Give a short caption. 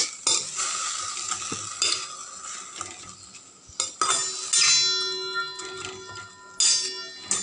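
A spatula stirs and scrapes methi leaves around a steel kadhai, with scattered knocks against the pan.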